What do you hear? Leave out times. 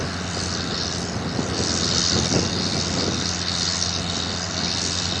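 Dewulf Mega R3000 self-propelled potato harvester at work: its diesel engine runs at a steady, even drone.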